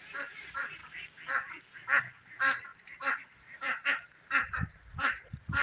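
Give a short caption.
A flock of domestic ducks quacking.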